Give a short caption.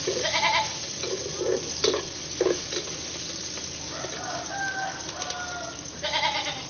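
Ginger and other aromatics sautéing in a little oil in a cooking pot, sizzling.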